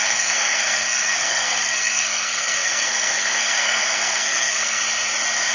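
A small scrapbooking heat gun running steadily, blowing hot air. It is a constant rushing hiss with a faint steady high whine.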